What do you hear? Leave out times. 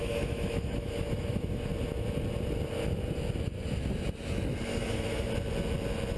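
Small 50 cc two-stroke moped engine running steadily at cruising speed, its pitch drifting a little up and down, under heavy wind rumble on the microphone.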